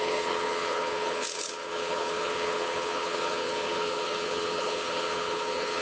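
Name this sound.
impact wrench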